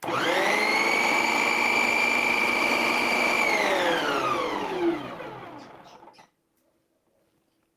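Electric mixer-grinder blending cake batter. The motor starts suddenly with a short rising whine and runs at a steady pitch for about three seconds. It is then switched off and winds down, its pitch falling until it stops.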